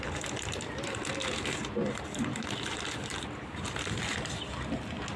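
Clear plastic zip-lock bag crinkling and rustling in irregular small crackles as hands peel it open around the soil-wrapped root ball of an air-layered bougainvillea branch.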